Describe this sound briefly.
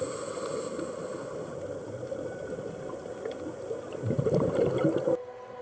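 Underwater sound picked up through a camera housing: scuba divers' exhaled bubbles gurgling.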